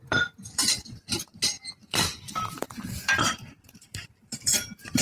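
Fired bricks knocked against each other, giving about a dozen sharp clinks, each with a short ring, spaced irregularly with brief silences between: the strike test of how well the bricks are burnt.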